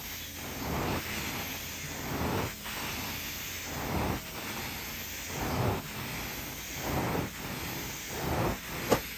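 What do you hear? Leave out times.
Hot water extraction carpet cleaning: a steady hiss of the extractor's vacuum and spray.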